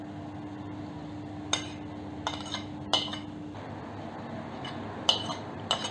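A metal spoon clinking against dishes as chopped parsley and grated onion are scraped into a glass mixing bowl: a quick run of sharp clinks about one and a half seconds in, then two more a little later.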